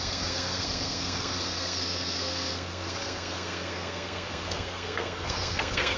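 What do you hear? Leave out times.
Doosan hydraulic excavators' diesel engines working under load with a steady low drone.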